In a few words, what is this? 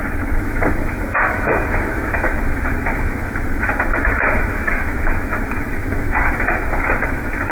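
wood fire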